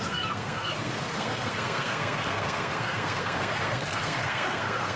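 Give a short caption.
A vehicle driving on a rough dirt mountain road, heard from inside as a steady noise of engine, tyres and wind.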